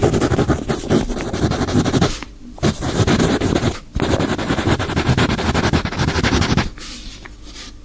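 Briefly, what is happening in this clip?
Wooden graphite pencil writing cursive on lined notepaper.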